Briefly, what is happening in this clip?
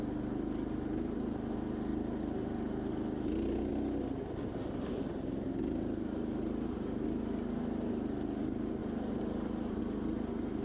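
Predator 212 single-cylinder four-stroke engine on a Craftsman GT5000 riding mower, running steadily at an even speed while the mower drives along.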